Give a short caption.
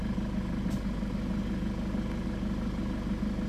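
Car engine and road noise while driving.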